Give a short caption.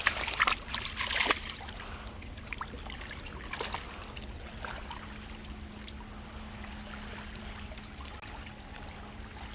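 A dog wading among stones at the water's edge, with a low wind rumble on the microphone and scattered light clicks of paws on rocks.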